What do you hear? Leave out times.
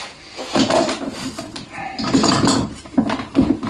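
Wood being handled on a workbench: scattered clicks, taps and scrapes as a thin wooden strip is fitted into a plywood drum-shell jig.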